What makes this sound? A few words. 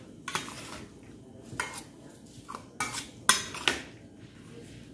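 spoon and pot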